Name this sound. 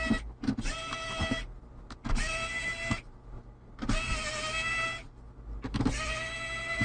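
electric screwdriver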